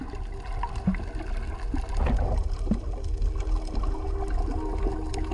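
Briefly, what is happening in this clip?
Water rushing and splashing over a steady low rumble.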